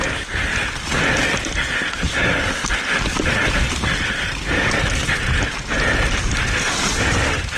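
Mountain bike ridden fast down a forest dirt trail: tyres rolling over dirt and roots, and the bike rattling with frequent knocks over bumps. The sharpest knock comes about three seconds in.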